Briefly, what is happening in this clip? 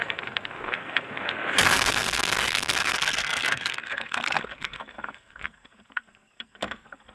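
Hang glider take-off run and nose-dive crash heard from a camera on the glider: crackling wind and rustle on the microphone through the run.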